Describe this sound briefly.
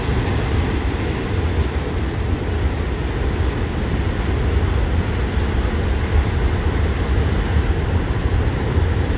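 Strong wind buffeting the microphone over the surf of a rough sea stirred up ahead of a typhoon.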